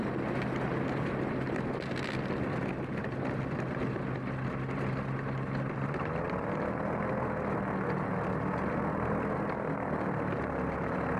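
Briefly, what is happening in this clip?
Kolb ultralight's engine running at low power as the plane taxis over a grass strip.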